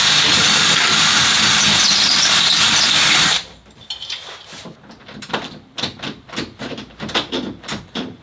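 Cordless drill running steadily, with a high whine, for about three and a half seconds, then stopping abruptly. It is followed by a run of irregular light clicks and knocks from hand work on the bumper mounting.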